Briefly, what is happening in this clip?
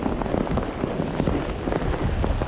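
Heavy rain falling steadily, with many separate drops striking close to the microphone.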